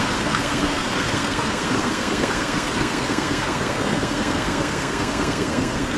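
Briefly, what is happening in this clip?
A small stream of rainwater runoff rushing over grass and through brush, swollen by a night of heavy rain.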